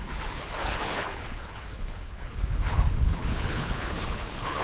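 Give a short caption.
Skis hissing through fresh powder snow.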